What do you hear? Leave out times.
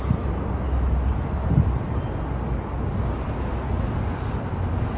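Steady low rumble of city traffic on the street and the elevated expressway overhead.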